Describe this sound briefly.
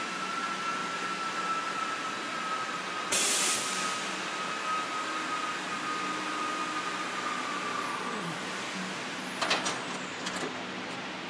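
A 1325 wood CNC router running: a steady whine over a hiss from its spindle.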